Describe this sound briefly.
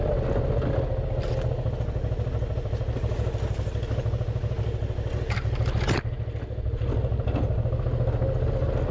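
Suzuki V-Strom 650's V-twin engine running at low speed on a rough, rocky dirt trail, with a few sharp knocks as the bike jolts over stones.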